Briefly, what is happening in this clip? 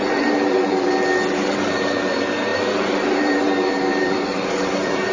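Oreck XL upright vacuum cleaner running on carpet.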